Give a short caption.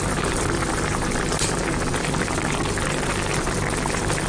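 Thin curry gravy boiling hard in a wok, a steady bubbling and popping.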